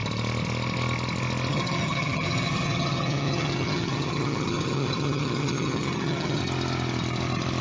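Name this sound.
mist blower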